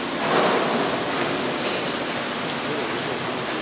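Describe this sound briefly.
Sino Star C7 gantry brush car wash machine working over a car: a steady rushing of water and spinning brushes.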